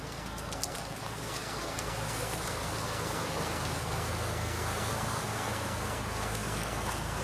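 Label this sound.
boat engine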